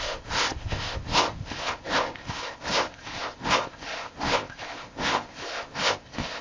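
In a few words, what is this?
handsaw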